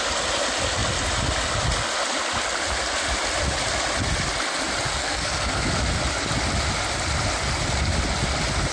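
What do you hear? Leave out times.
Shallow river water rushing over a rocky riffle.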